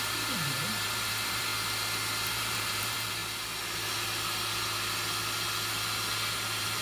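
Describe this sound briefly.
Electric blower running, forcing air up through a charcoal forge's burning fuel: a steady rushing noise with a low motor hum.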